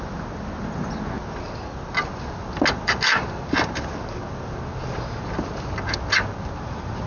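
Hands working the old Prius inverter water pump and its rubber coolant hose loose: a few short clicks and knocks of plastic and clamp, loudest about three seconds in, with two more near the end.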